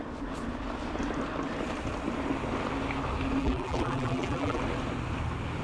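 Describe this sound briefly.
Mountain bike being ridden on a dirt trail, heard from an on-board camera: continuous tyre rolling and wind rush on the microphone.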